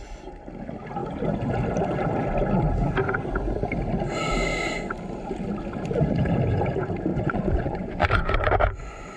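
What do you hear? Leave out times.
Scuba diver breathing through a regulator underwater.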